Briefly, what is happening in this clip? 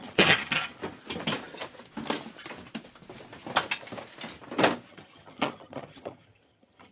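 Someone rummaging through a cluttered room.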